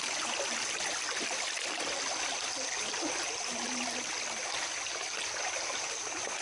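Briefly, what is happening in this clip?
Shallow rocky jungle stream running steadily, with the splashing steps of people wading through it and a few sharper splashes.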